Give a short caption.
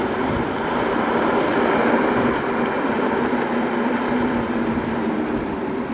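Segway Ninebot Max G2 electric scooter ridden over a coarse paved path.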